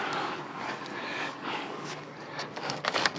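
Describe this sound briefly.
Blue painter's masking tape being peeled off a truck's freshly Plasti Dipped bumper and grill, in repeated ripping, scraping pulls with crinkling as the tape comes away.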